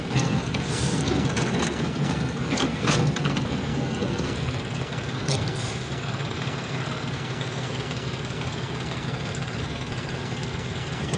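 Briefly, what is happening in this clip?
John Deere 5105 tractor's three-cylinder diesel engine running steadily as it works a seed drill through the soybean rows.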